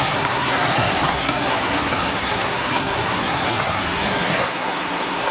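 City street traffic noise, with a tram rolling past on the nearby track: a steady rumble that eases a little near the end.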